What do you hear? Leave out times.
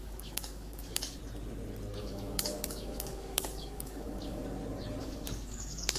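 Wood campfire crackling with scattered sharp pops, with small birds chirping.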